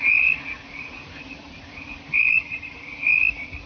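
Frogs chirping in a night ambience: a few short, high calls at irregular intervals, over a faint steady low hum.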